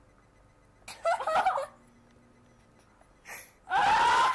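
A girl's squealing laughter and gasps: a short burst about half a second in, then a louder, longer shriek near the end.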